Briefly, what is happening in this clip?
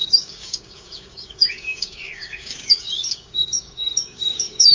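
Canaries and finches in an aviary chirping and calling, with many short chirps, quick sweeping notes and trills overlapping throughout.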